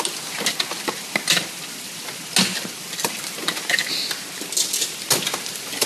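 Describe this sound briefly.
Ice axes and crampons striking a frozen waterfall.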